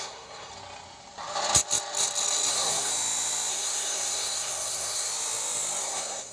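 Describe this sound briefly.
Abrasive cut-off wheel of a homemade chop saw, driven by a separate electric motor, grinding through metal with a steady, rasping hiss.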